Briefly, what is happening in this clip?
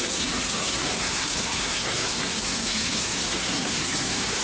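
Steady rushing background noise with no distinct events, the level even throughout.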